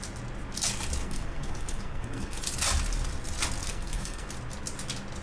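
Foil-lined wrapper of a Topps baseball card pack crinkling as it is torn open and peeled off the cards, in a few short, sharp crackles.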